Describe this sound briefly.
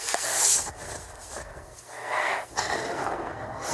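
Close-miked unintelligible whispering, soft breathy words with no clear speech, scattered with small wet mouth clicks.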